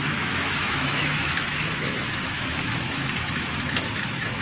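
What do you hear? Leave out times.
Steady outdoor background noise during heavy snowfall: a low rumble under a soft hiss, with a few faint ticks.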